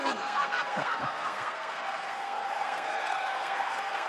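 A studio audience and the judges laughing, over a steady crowd din.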